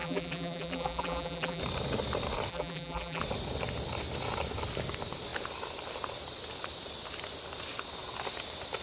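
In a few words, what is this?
skateboard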